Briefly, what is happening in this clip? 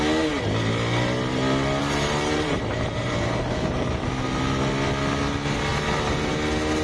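Four-valve single-cylinder motorcycle engine accelerating up through the gears.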